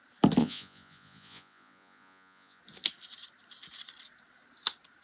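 Small scissors handled and snipping paper on a tabletop. There is a knock about half a second in, then light rustling and a few sharp clicks of the blades near three and five seconds.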